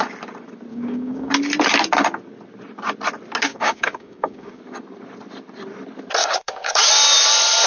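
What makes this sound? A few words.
miter saw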